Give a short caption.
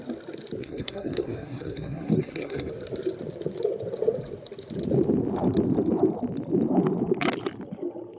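Muffled underwater water noise heard through a submerged camera: churning, gurgling water and bubbles moving around the camera, with scattered sharp clicks.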